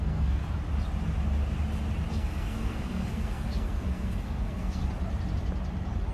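Steady low rumble of motor traffic, with faint scattered ticks above it.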